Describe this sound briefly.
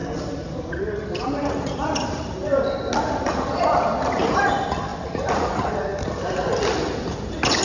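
Badminton rally: sharp racket hits on a shuttlecock at irregular intervals.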